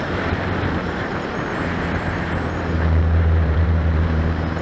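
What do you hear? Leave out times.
Rushing airflow over the onboard camera of a Finwing Sabre electric RC plane.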